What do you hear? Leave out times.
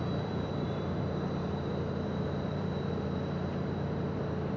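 Diesel multiple-unit passenger train running with a steady engine rumble and a steady high-pitched squeal.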